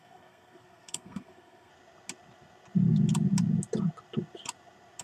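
Computer mouse clicks: a handful of separate sharp clicks spread out, as text is selected in a document. About three seconds in comes a short, low murmur of a man's voice, the loudest sound.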